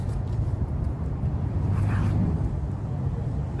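Outdoor city street ambience: a steady low rumble of distant traffic.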